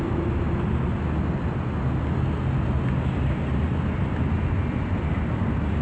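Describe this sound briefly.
Outdoor ambience: a steady low mechanical hum and rumble.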